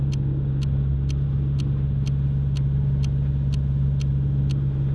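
Sailboat's inboard engine running steadily with a low drone. Evenly spaced sharp ticks come over it about twice a second.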